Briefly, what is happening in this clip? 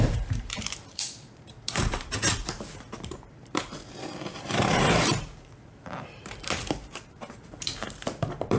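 A cardboard shipping case being opened by hand: packing tape torn, flaps pulled back, and the cardboard boxes inside slid out and set down in stacks. Short tearing sounds, knocks and thumps.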